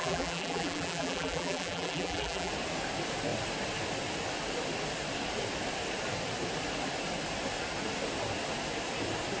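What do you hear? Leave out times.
Water falling over a small weir into a channel, a steady rushing splash.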